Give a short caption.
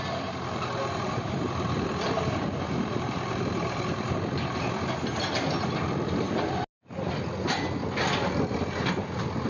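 JCB backhoe loader's diesel engine running under load as its bucket works through brick and concrete rubble.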